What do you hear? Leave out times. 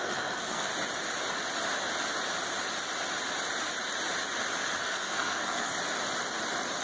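Gentle sea waves washing in over sandy shallows.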